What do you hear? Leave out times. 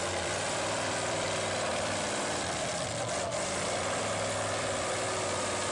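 A lifted mud truck's engine running hard at high, steady revs through a mud trench.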